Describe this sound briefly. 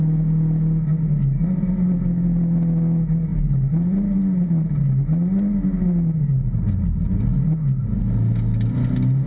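Fiat Punto rally car's engine at speed, heard from inside the stripped, caged cabin.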